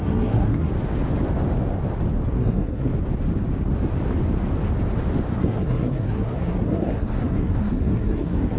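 Steady low rumble of road and wind noise from a moving car, unchanging, with no distinct events.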